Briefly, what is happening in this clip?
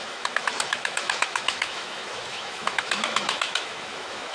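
Wooden mallet tapping a carving chisel into a living tree trunk.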